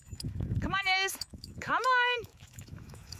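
A person's voice calling a dog by name twice, in long, high, drawn-out calls about a second apart, with a low rumble on the microphone before the first call.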